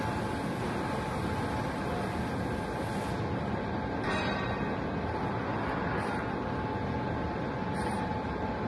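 Steady machine noise: a continuous even rush with a faint steady hum underneath.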